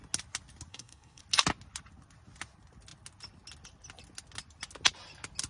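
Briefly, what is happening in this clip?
Scattered small clicks and knocks, a few of them sharper.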